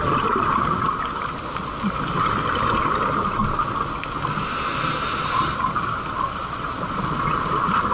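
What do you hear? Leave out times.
Scuba diver breathing through a regulator underwater.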